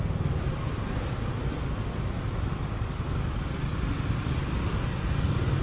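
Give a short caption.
Motorcycle being ridden, its engine running steadily as a low hum under a constant rushing noise of road and traffic.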